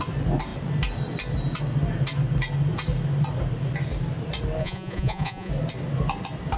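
Metal spatula scraping and clacking on a large flat iron griddle (tawa) as keema is stirred and fried, about three clicks a second, over a steady low hum.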